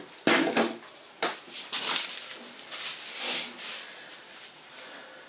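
Handling noises: a few sharp knocks as items are set down on a wooden table in the first two seconds, then softer rustling of plastic bubble-wrap packaging.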